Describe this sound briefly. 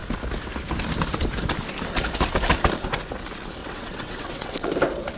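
Mountain bike riding down a rocky, wet dirt trail: tyres rolling over dirt and rock, with frequent knocks and rattles from the bike over a low rumble.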